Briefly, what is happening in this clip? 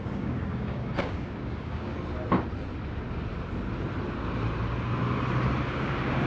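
Busy street ambience: vehicles passing on the road.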